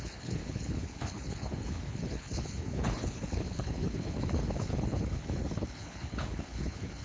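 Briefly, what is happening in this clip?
Kobelco hydraulic excavator's diesel engine running as it works its arm and bucket through the soil, heavily overlaid by gusty wind buffeting the microphone.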